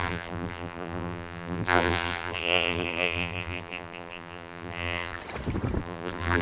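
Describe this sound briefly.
Several bursts of water splashing as a hooked carp thrashes at the surface and a wading angler moves through shallow river water.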